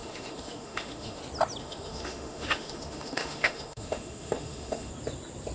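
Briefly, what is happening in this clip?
Outdoor ambience of scattered short bird chirps and calls over a steady, high insect hum.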